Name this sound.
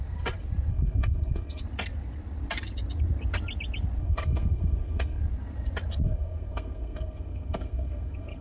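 hoe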